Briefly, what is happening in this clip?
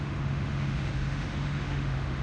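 John Deere 8370R tractor's diesel engine running steadily under load while pulling a 12-row strip-till ripper and planter.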